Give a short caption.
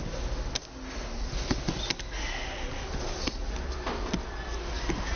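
Computer keyboard being typed on: irregular sharp key clicks over a steady low hum.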